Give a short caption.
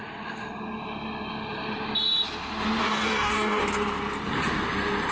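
Goods truck passing close by.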